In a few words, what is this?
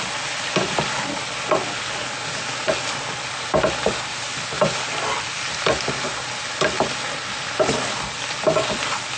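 frying pan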